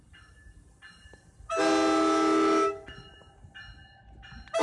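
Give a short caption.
NJ Transit train's air horn sounding four blasts of a several-note chord.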